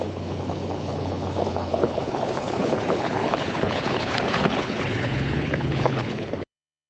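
Toyota Tundra's V8 engine running as the pickup drives over a dirt track covered in dry leaves, tyres crunching and crackling on the leaves and gravel. The engine sound rises as the truck passes close by, then the sound cuts off suddenly near the end.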